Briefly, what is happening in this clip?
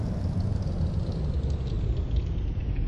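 Steady outdoor background noise, mostly a low rumble, with faint scattered ticks.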